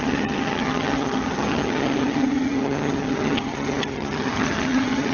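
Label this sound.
fire engine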